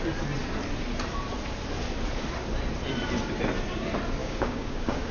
Berlin, Friedrichstr., bookstore - christman bookstore 2015
Berlin, Germany, 23 December 2015, ~17:00